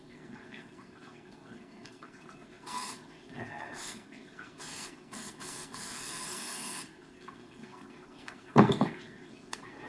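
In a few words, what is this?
aerosol spray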